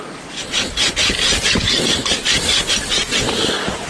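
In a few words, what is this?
hand saw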